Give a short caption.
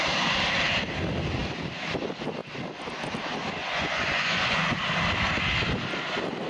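Airbus A319's twin jet engines spooling up for takeoff.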